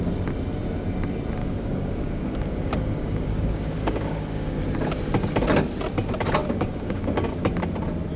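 Daihatsu Hijet Cargo kei van's engine running steadily with tyre and road noise, heard from inside the cabin as it drives slowly over grass. A few short knocks and rattles come around the middle.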